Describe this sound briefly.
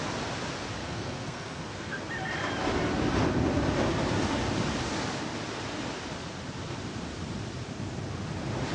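Sea surf breaking and washing up a sandy beach.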